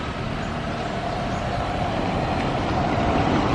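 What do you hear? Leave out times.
Road traffic noise with passing vehicles.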